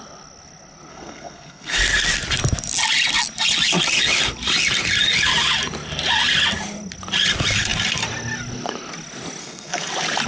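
Spinning reel cranked in quick bursts while a small bass is reeled in, a scraping whir of reel and line that starts about two seconds in and eases off in the second half.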